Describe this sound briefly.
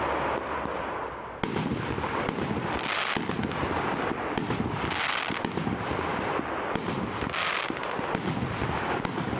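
The Hollywood 100-shot fireworks cake (multi-shot battery) firing shot after shot: sharp launch and burst bangs over continuous crackle and hiss from the falling stars.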